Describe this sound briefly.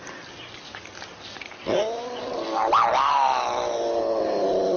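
Domestic cat yowling.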